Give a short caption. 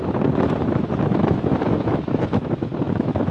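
Steady wind rushing and buffeting the microphone aboard a moving motorboat, with the boat's running noise mixed in beneath.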